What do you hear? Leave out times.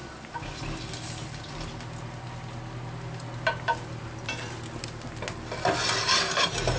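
A frying pan sizzling faintly over a steady low hum.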